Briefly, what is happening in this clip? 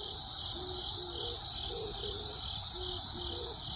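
Steady high-pitched chorus of insects chirring in the grass.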